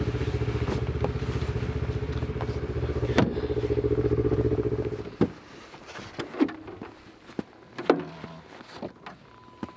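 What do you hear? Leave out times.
Vehicle engines running.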